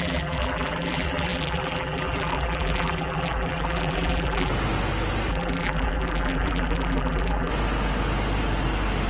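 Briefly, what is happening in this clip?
Diesel engine of a heavily loaded Thaco Foland truck running steadily under load as the truck works its way out of sandy mud on a forest track.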